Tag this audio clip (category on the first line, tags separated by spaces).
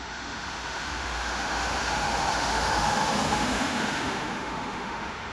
Soundscapes > Urban
Car Drive-by field-recording